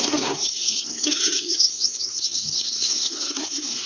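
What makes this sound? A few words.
hose water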